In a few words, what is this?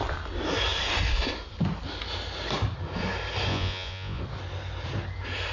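breathing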